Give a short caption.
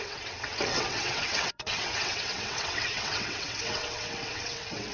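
Hot oil with fried onions and ginger in a steel pot sizzling as a little water is poured in from a glass.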